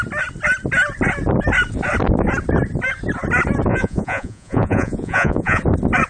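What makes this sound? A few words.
dog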